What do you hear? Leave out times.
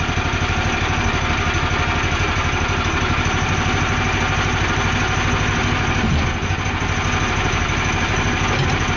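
Woodland Mills sawmill engine running steadily throughout, with several short knocks spread through it as wooden bowl blanks are moved about on the mill bed.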